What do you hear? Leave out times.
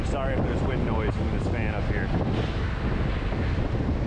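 Steady rushing of moving air buffeting the microphone, loud and unbroken, with faint voices underneath.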